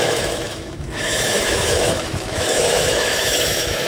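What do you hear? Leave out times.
Electric RC drift car running on asphalt: a faint steady motor whine over the rough scraping of its hard plastic wheels sliding on the road surface. The front wheels are pushing wide (understeer), since the plastic front wheels give no grip.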